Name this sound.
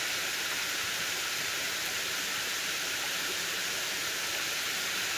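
rain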